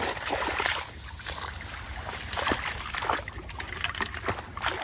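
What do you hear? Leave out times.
Footsteps wading through shallow muddy water and long grass: irregular sloshing, splashing and rustling.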